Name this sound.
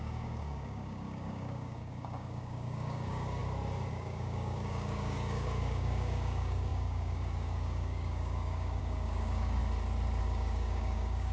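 car exhaust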